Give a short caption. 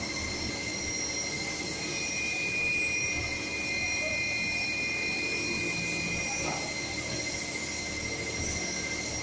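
Steady drone of factory machinery with several steady high-pitched whining tones.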